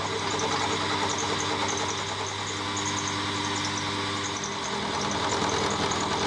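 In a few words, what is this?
milling machine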